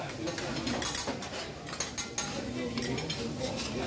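Metal teppanyaki spatulas clinking and scraping on the griddle and plates in quick, irregular strokes.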